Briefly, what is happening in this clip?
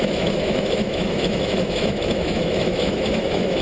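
Steam locomotive 33-037, a class 52-type 2-10-0, running through a long tunnel as heard from the footplate: a loud, steady roar of the locomotive and its wheels.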